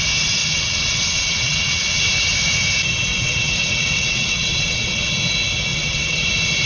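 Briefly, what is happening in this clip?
Antonov An-225 Mriya's six turbofan jet engines running at taxi power: a steady high whine over a low rumble.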